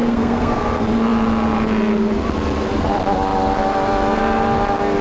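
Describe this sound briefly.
Kawasaki Ninja ZX-10R inline-four engine heard from the rider's seat while riding at speed.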